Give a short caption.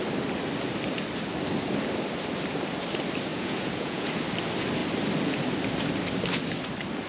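Footsteps crunching on a dry, leaf-covered dirt trail, with a bird giving three short high falling whistles.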